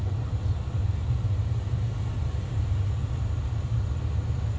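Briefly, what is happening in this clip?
Steady cabin noise on the flight deck of a Dassault Falcon 7X business jet in descent: a low, even rumble of airflow and engine hum.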